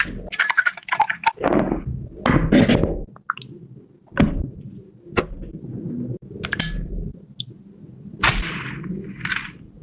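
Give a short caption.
Chicken cutlet being pressed into dry breadcrumbs, with short crunchy rustles.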